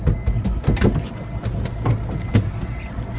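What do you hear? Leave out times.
Knocks and clicks of rod, reel and gear against a small fibreglass boat's hull while a hooked dorado is fought and reeled in on a spinning rod, over a low steady rumble.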